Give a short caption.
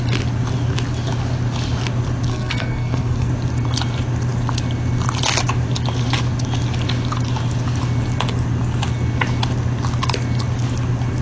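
A dog chewing a raw chicken leg quarter: wet gnawing broken by scattered sharp crunches of bone.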